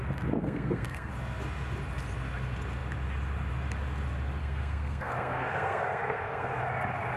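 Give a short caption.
Steady engine noise of military vehicles.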